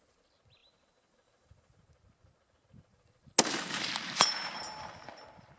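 A single rifle shot from a 7x57 mm Mauser about three seconds in, its report dying away over about two seconds. A second sharp crack comes just under a second after the shot.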